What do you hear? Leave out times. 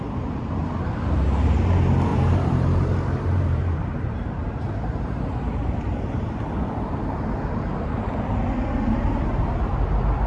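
City street traffic: a steady hum of cars.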